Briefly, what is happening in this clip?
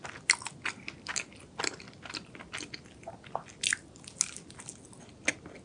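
Close, crunchy chewing and biting of a flaky, crisp-layered pastry: a dense, irregular run of small sharp crackles.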